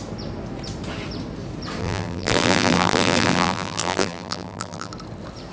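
Two 12-gauge skeet shotgun shots about half a second apart, starting about two and a half seconds in, with a ringing tail that dies away over about a second. A few sharp clicks follow, and birds chirp faintly.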